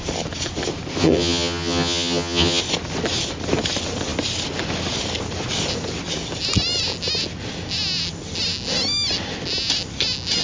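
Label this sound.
digging tool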